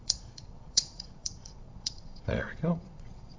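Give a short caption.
Sparse small metal clicks and taps as the back cap, lever and pin of an Autococker paintball marker are handled and fitted by hand.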